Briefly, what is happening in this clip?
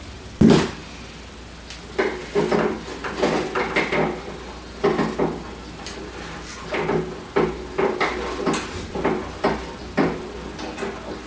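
Handling noise as tulle fabric is gathered, pulled and draped on a dress form.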